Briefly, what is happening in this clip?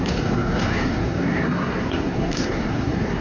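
Eating by hand: soft squishing of rice being mixed with the fingers on a plate, and chewing with scattered light clicks and mouth smacks, over a steady low background hum.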